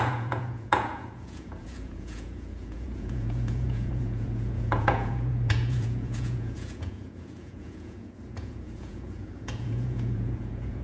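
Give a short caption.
Wooden rolling pin rubbing and rolling over a potato-stuffed paratha on a round rolling board.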